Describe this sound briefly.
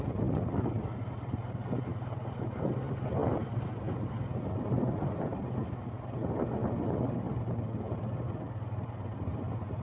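Motorcycle engine running steadily while riding.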